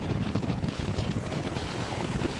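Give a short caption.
Strong storm wind buffeting the microphone over heavy surf breaking on the beach and rocks. It is a steady, loud rush with a low rumble throughout.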